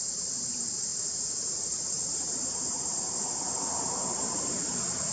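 Insects droning in a steady, unbroken, high-pitched chorus.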